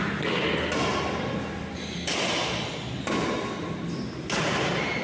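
Badminton rackets striking a shuttlecock in a rally: five sharp hits, spaced about one to one and a half seconds apart, each echoing briefly around a large hall.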